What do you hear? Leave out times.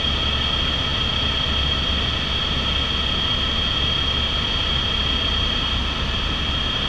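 Airbus AS350 (H125) single-turbine helicopter in cruise flight, heard from inside the cabin: a steady high-pitched whine over a heavy low rumble and rushing air noise.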